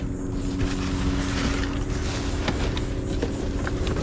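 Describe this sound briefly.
Hands rummaging through plastic trash bags and cardboard in a dumpster, with rustling, over a steady mechanical hum and low rumble.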